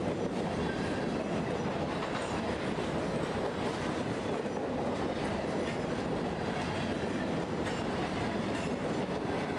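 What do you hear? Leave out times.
CSX freight train of covered hopper cars rolling past at close range: a loud, steady rumble of steel wheels running on the rails, unchanging throughout.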